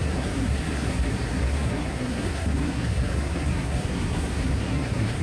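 Steady rushing of flowing hot-spring water, an even noise that is strongest low down.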